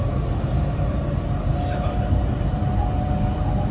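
Running noise heard inside the motor car of a JR West 225-100 series electric train: a steady rumble of wheels on rail, with a faint thin whine from its Toshiba IGBT VVVF inverter and traction motors.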